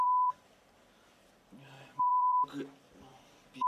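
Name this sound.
censor bleep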